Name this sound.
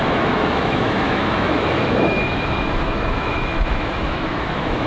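jet engine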